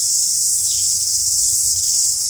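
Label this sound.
insects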